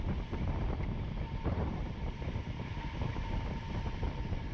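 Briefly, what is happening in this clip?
Wind buffeting the microphone over the steady rumble of a vehicle under way at speed, with a faint steady whine above it.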